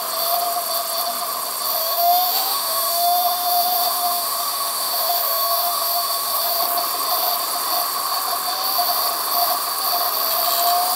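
The DVD drive in a Philips DVD755VR DVD/VCR combo is spinning a disc and trying to read it. Its faint motor whine wavers, rising and dipping in pitch several times as the disc speeds up and slows. The drive fails to read the disc and ends in a disc error, which the owners put down to a dead DVD drive or laser.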